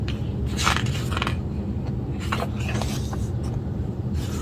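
Pages of a photo book being turned and handled: several short paper rustles and crinkles.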